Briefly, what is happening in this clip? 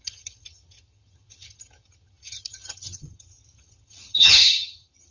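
Red-fronted kakariki parakeets moving about their cage.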